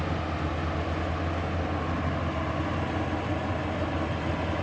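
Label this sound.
combine harvester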